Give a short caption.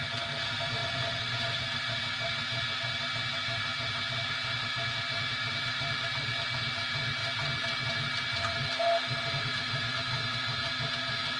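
3D printer running: a steady hum and whine from its fans and motors, with a few brief ticks and chirps.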